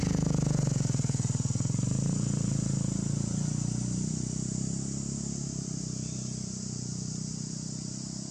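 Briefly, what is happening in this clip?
A motor engine running close by.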